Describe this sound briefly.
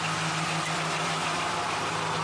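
2011 Dodge Ram 1500's 4.7-litre V8 idling steadily in its first minutes after a cold start, with a few faint clicks.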